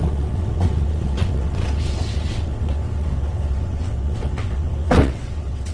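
A Thetford cassette toilet's plastic lid and seat being handled, with a few light clicks and then one sharp plastic knock about five seconds in. A steady low hum runs underneath.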